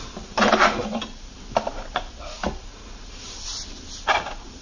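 Plastic camera mount adapters handled in a molded plastic packaging tray: a short rustle under a second in, a few light clicks around two seconds in, and another brief rustle near the end.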